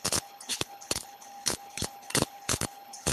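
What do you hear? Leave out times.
Wire-feed welder laying short tack welds one after another on sheet-steel floor pan.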